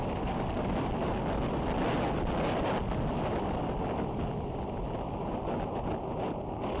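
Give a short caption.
Steady wind rush on the microphone of a camera mounted on a moving motorcycle, with the motorcycle running underneath at road speed.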